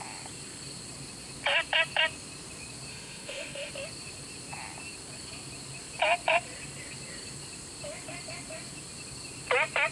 桃米巷, 桃米里, Puli Township - Frogs chirping
Sound of insects, Frogs chirping
Zoom H2n MS+XY
Puli Township, 桃米巷9-3號, 10 August